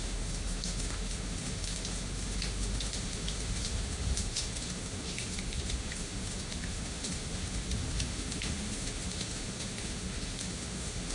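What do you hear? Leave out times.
Steady rain falling, with many sharp drops ticking close by throughout, over a faint low rumble and a thin steady hum.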